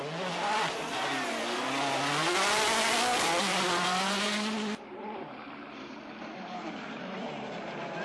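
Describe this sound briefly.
World Rally Car's 1.6-litre turbocharged four-cylinder engine revving hard, its pitch climbing and dropping again and again through gear changes, as the car approaches and passes on a dirt stage. Two such passes are heard, each cut off suddenly.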